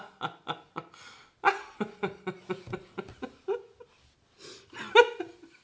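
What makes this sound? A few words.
laughter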